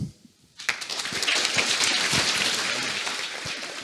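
Audience applause in a large hall. It breaks out about a second in, builds quickly and then slowly dies away.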